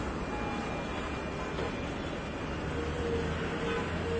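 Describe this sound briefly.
Steady street traffic noise with a low rumble.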